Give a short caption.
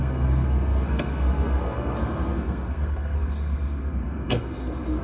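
Scattered sharp clicks and scraping of plastic parts as a hand fumbles behind a car's headlight assembly in the engine bay, over a low rumble of handling noise from the phone held close. Small birds chirp in the background.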